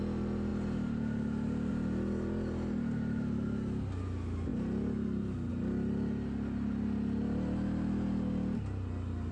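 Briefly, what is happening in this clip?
CFMoto CForce 1000 ATV's V-twin engine through an aftermarket Akrapovic exhaust, revving up and down under throttle while riding.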